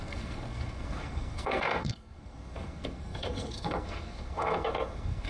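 Steel clanks and scrapes from the battery compartment of a Hyster W40Z electric pallet jack as its hold-down bar and frame are pushed and tried by hand. There are a few separate knocks; the loudest, about one and a half seconds in, ends in a sharp click.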